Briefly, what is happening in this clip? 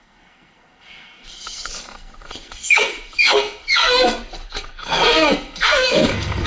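Puppy whining and crying at a closed door after being left home alone.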